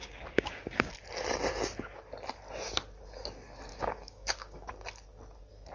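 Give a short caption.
Close-miked chewing of a mouthful of mutton and spiced rice.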